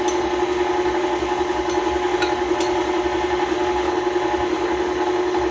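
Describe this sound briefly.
KitchenAid stand mixer's motor running at a steady pitch as it mixes the batter, with a few light clinks of a metal spoon against a glass bowl as flour is spooned in.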